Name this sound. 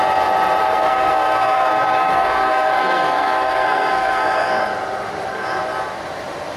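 model train horn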